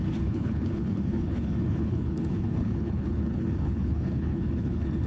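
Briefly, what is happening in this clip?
Cabin sound of a Boeing 737-800's CFM56-7B jet engines: a steady hum and rumble.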